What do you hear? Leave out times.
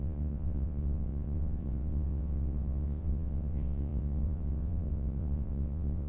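Jet airliner cabin noise in flight: a steady, deep rumble of engines and rushing air, heard from inside the cabin by a window seat.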